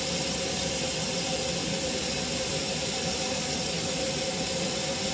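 Kitchen tap running a steady stream of water into a stainless steel sink: an even, unbroken hiss with a faint steady tone underneath.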